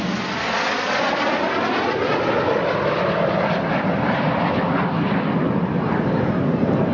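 Jet noise of Canadair CT-114 Tutor jets, each with a single J85 turbojet, flying past overhead in formation: a loud, steady rushing sound with a hollow tone that sweeps slowly in pitch as they go by.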